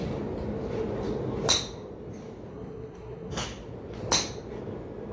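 Golf clubs striking balls at a driving range: sharp cracks, the two loudest about one and a half and four seconds in, with a weaker one just before the second. A steady low hum runs underneath.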